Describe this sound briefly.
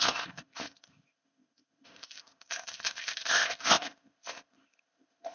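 Foil football-card packs being torn open and the cards handled.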